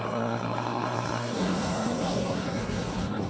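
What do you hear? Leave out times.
Several pull-start mini bikes racing past, their small engines revving.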